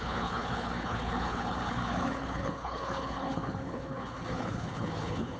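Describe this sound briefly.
Case CX160 hydraulic excavator's diesel engine running steadily at idle.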